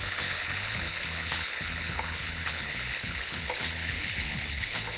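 Oil still sizzling in a hot metal frying pan as stir-fried rice and vegetables are slid and scraped out of it onto a plate with a spoon, with a few faint clicks of the spoon on the pan.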